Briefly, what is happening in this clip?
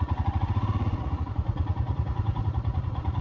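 Royal Enfield Himalayan's 411 cc single-cylinder engine running steadily as the bike is ridden along a rocky dirt trail, heard from on the bike itself.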